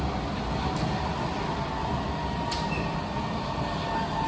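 Inside a Kawasaki–CSR Sifang C151A metro train running between stations: a steady low rumble of wheels on track under a faint steady whine from its IGBT-VVVF traction motors, with a single short click midway.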